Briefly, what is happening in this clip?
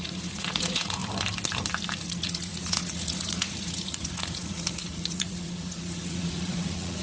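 Curry leaves and golden-fried onion slices sizzling and crackling in hot oil in an aluminium frying pan: the tadka for dal.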